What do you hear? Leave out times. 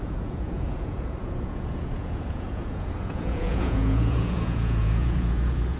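Road traffic.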